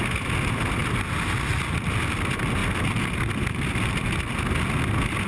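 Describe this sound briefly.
Freefall wind rushing over a helmet-mounted action camera's microphone, a loud, steady rush that barely changes for the whole stretch.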